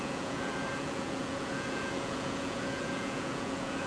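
Steady drone of a parked Boeing 737 jet airliner: an even rushing noise with a low hum underneath.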